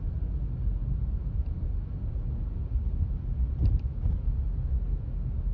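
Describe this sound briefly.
Steady low rumble of a car driving, road and engine noise heard from inside the cabin.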